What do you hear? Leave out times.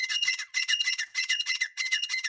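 Caged female teetar (partridge) calling.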